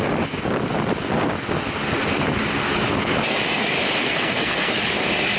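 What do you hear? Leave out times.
Turbine noise from a U.S. Marine Corps KC-130J on the airfield ramp: a quieter hum with steady tones.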